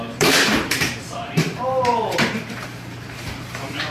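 A wiffle ball is hit with a sudden loud smack about half a second in, the loudest sound, followed by a few lighter knocks as the ball strikes things around the room. A man's voice gives a short exclamation near the middle.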